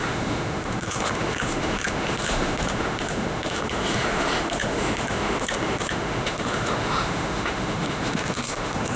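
A person chewing a mouthful of dried insect larvae, crunchy and very dry: faint, irregular crunches.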